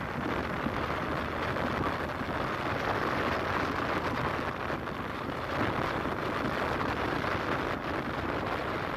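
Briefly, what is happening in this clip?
Steady rushing of wind and road noise from a moving vehicle.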